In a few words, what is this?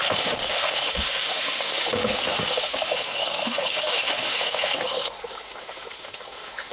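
water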